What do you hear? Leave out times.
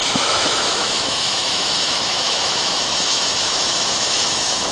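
Fuse hissing as it burns down.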